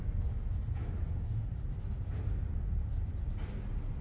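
Colouring strokes on a workbook page clipped to a clipboard: faint, quick back-and-forth scratching as the top rectangle is filled in green.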